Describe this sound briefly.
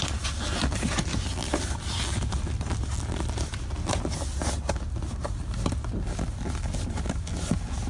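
PVC (vinyl) seat cover rustling and scraping against the seat as hands stretch it and tuck its edges in.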